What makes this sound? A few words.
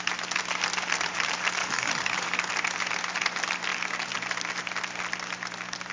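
applause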